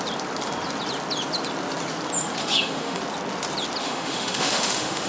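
House sparrows give a few short high chirps, and about three-quarters of the way through there is a brief flutter of wings as they fly off, over a steady background noise.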